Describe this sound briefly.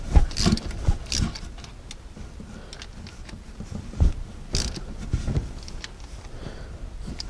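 Ratchet wrench clicking in runs of quick, even clicks with pauses between, as a bolt holding the distributor's earth cable to the engine block is tightened.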